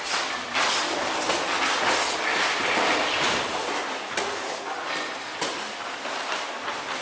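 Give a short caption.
Punches and kicks landing on training pads and gloves during kickboxing pad drills: irregular sharp slaps and thuds.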